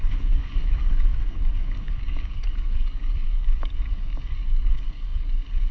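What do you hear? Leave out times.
Wind buffeting the camera's microphone over the rumble of mountain-bike tyres rolling on a loose dirt track, with small clicks and rattles from the bike throughout.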